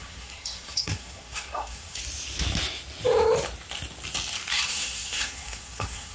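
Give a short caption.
Newborn Maine Coon kittens at the teat.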